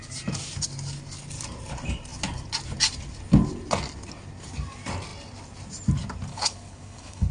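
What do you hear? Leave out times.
Scattered light clicks and knocks from a wire pet cage being handled.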